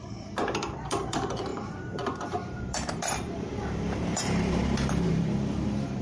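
Sharp metallic clinks and knocks of steel workshop parts being handled, scattered through the first half, followed by a steady low motor hum that starts a little past halfway.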